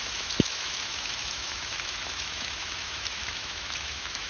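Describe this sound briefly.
Light rain falling on leaves and wet ground.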